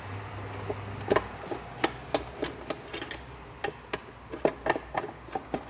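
Irregular clicks and light knocks of an electrical control enclosure being handled and opened up, with a faint low hum that fades out in the first second.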